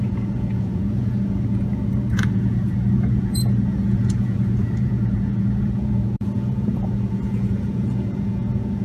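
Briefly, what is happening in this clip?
Steady low mechanical hum of laboratory equipment, with a few faint clicks.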